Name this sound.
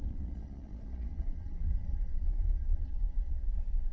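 car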